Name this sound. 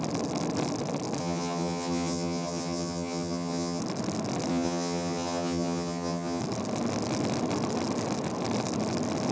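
wind noise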